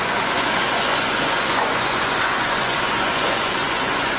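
Shrimp in chile-tomato sauce sizzling steadily in a hot frying pan on a gas burner as white wine is poured in.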